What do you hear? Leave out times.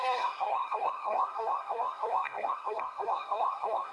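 Fire engine siren yelping.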